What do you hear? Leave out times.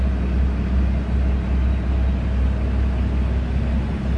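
Several Nissan Patrol Y60 engines idling together as a steady low rumble, warming up in sub-zero cold.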